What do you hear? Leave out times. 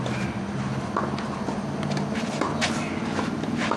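Tennis rally.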